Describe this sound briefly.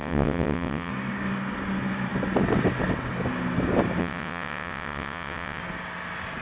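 Wind buffeting the microphone in gusts.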